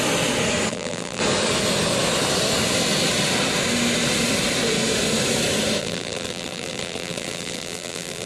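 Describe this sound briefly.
Model jet turbines of a radio-controlled McDonnell Douglas MD-11 running as the model taxis on the runway.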